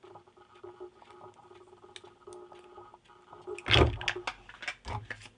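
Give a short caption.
Scattered knocks and thuds of objects being handled, in three clusters.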